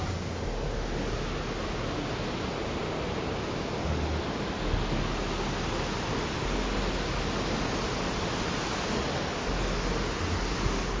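Steady rush of falling water at a mill's waterwheel and waterfall.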